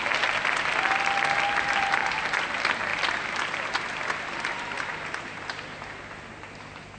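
Scattered audience applause in a large sports hall, the clapping thinning and fading out over about six seconds.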